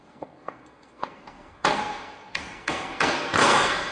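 Black powder-coated aluminum hand rail struck hard by hand, five sharp blows about one and a half seconds in, each ringing briefly, after a few light taps.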